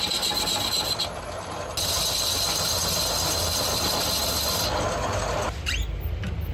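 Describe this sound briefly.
Metal-turning lathe running and cutting metal meat-mincer parts, with a high steady squeal from the cutting tool.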